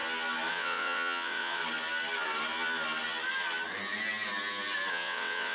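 Angle grinder with a wire brush running against a flat steel sheet, stripping rust: a steady high whine over a harsh hiss, the pitch wavering slightly as the brush works across the metal.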